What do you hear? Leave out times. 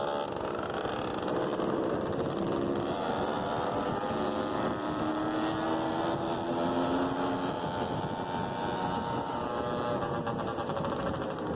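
Motorcycle engine running while riding, its pitch rising and falling again and again as the throttle opens and closes.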